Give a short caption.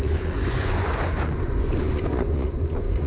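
Wind buffeting the microphone on a moving bike: a loud, steady low rumble with scattered light clicks and rattles.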